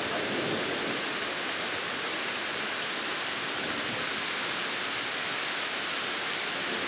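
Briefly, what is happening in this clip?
Steady hiss of rain falling through a thunderstorm.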